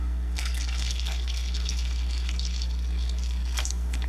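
Apple juice pouring from a large jug into a cup, starting about half a second in and running for nearly three seconds, with a light knock near the end.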